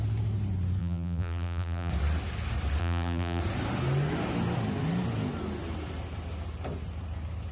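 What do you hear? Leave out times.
Off-road 4WD engine revving up and down under load in the mud, its pitch rising and falling over and over. The sound changes abruptly a few times.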